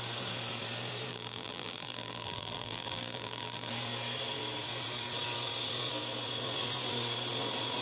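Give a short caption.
Handheld electric grinder cutting through a quartz countertop slab.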